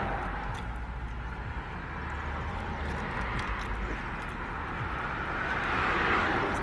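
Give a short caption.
Traffic passing, heard from inside a car.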